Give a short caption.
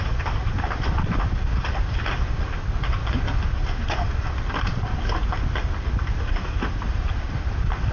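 Horses' hooves clopping and clicking on a rocky trail at a walk, in an uneven run of sharp strikes, over a steady low rumble.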